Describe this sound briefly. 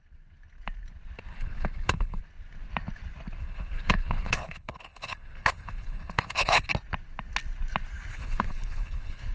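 Mountain bike riding dirt singletrack: tyres rolling over dirt and rock with frequent sharp rattles and clicks from the bike, over a heavy low wind rumble on the action camera's microphone.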